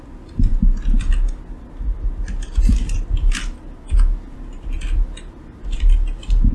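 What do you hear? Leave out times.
Typing on a computer keyboard with mouse clicks.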